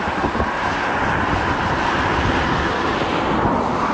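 The four turbofan engines of a Boeing OC-135B at takeoff thrust during its takeoff roll: a steady rushing jet noise, with wind buffeting the microphone.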